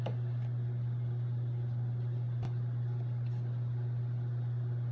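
A steady low hum, with two faint clicks of playing cards being handled, one just after the start and one about halfway.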